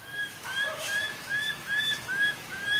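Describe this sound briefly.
A bird calling.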